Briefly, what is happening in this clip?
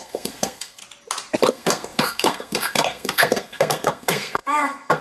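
A plastic glue bottle squeezed out over a plastic mixing bowl: many light, irregular clicks and taps of handled plastic, with one short squeak late on.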